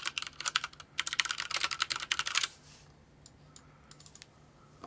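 Fast typing on a computer keyboard in two quick runs of keystrokes, then a few scattered clicks.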